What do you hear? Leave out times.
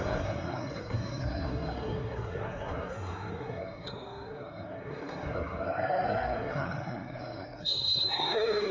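Basketball dribbling on a hardwood gym floor, with repeated bounces and voices calling out, all echoing in a large gymnasium.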